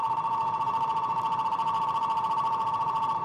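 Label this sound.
departure bell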